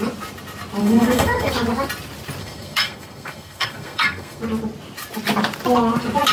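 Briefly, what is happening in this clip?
A few sharp metallic clinks as metal parts are handled at a steel beam being fitted into a stone wall, with indistinct voices talking in between.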